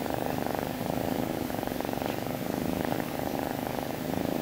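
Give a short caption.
A sleeping ginger tabby kitten purring softly and steadily.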